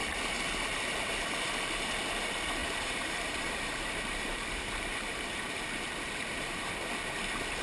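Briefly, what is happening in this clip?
Mountain stream rushing over boulders and a small cascade, a steady sound of running water.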